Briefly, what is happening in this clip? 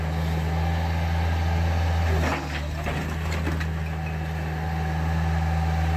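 Bobcat skid-steer loader's engine running loud and steady under load, its pitch and level dipping a few times as it works. Several sharp knocks and crashes of bricks breaking away and falling as the bucket tears at a brick veneer wall.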